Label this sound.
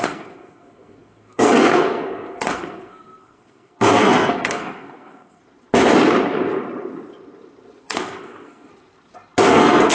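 firecracker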